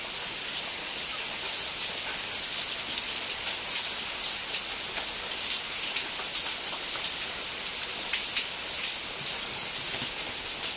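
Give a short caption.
Steady rain falling, with scattered sharper drops ticking through it.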